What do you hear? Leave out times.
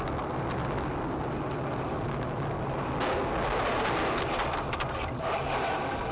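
Loud, steady vehicle noise: an engine running under heavy road noise.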